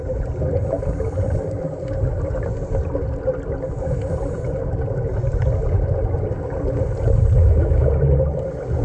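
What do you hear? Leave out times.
Underwater sound of scuba divers breathing through their regulators.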